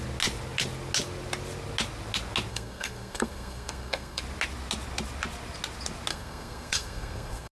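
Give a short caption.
Hands patting and slapping a ball of wet clay into a dome.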